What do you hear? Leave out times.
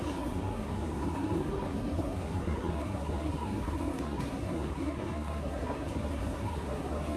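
Escalator machinery running: a steady mechanical drone with a low rumble and a constant hum.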